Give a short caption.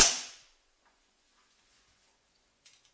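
A single shot from a Weihrauch HW97 spring-piston air rifle fired without a silencer.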